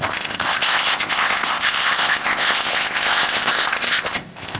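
Foil wrapper of a 2003 Fleer Genuine Insider football card pack crinkling loudly as it is handled and opened. The crackle starts about half a second in and dies away near the end.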